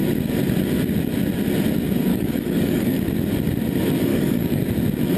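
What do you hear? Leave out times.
Onboard sound of a Finwing Penguin RC plane in flight: a steady rush of wind over the microphone, with the faint whine of its electric motor and propeller.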